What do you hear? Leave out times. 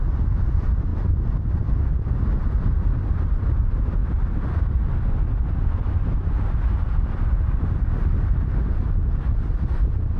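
Steady road and wind noise of a car being driven: a loud low rumble with a hiss of tyres and air above it.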